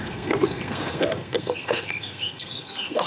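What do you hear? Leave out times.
Rustling and soft clicks of small objects being handled on a picnic blanket.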